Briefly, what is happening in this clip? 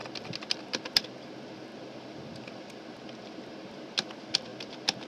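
Computer keyboard keys being typed in two quick runs of about a dozen keystrokes each.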